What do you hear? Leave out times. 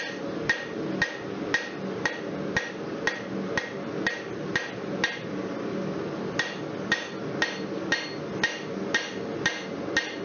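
Hand hammer striking a red-hot steel rasp on an anvil while rough-forging a kukri blade.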